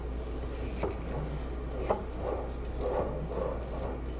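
Spatula stirring a runny batter of melted butter, sugar and egg in a glass bowl, with soft swishing and a couple of light taps against the glass about one and two seconds in.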